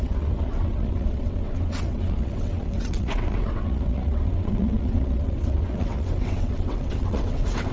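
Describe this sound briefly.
Steady low rumble and hum of background noise.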